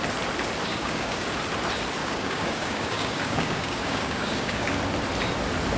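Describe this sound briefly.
Steady rain falling, with many individual drops ticking close by.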